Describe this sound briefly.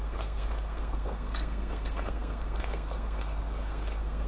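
Close-miked eating sounds: wet chewing and lip smacks of fried rice and boiled egg curry eaten by hand, with fingers squishing and mixing rice on steel plates, as many small scattered clicks over a steady low hum.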